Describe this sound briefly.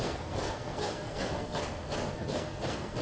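Steam locomotive working hard.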